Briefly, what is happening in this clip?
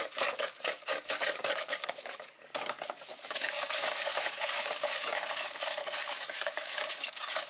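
Hand rummaging among folded paper slips in a plastic bowl, mixing the lots before a draw.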